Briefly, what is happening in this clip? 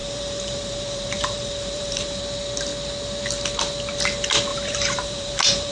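Water sloshing in a plastic gold pan as it is swirled and dipped in a tub while panning paydirt.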